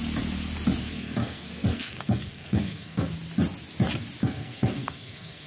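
Footsteps crunching on gravelly dirt, about two steps a second, over a steady high hiss.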